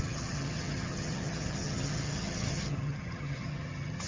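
Fire engine's diesel engine running steadily, with a steady hiss over it that thins out about three seconds in.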